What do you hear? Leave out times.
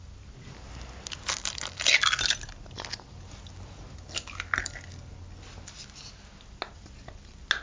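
Close-miked kitchen handling sounds with no speech. Crisp crunching and rustling of grated raw potato comes first. Later there are knocks of eggs cracked against a glass bowl.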